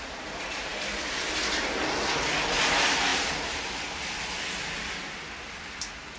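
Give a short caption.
Steady rain falling.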